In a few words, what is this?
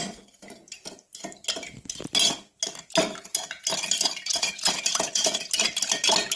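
spoon stirring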